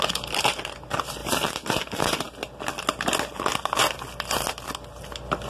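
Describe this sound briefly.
Paper packet of Nestlé hot cocoa mix crinkling in the hand and being torn open: a dense, irregular run of crackles and rips.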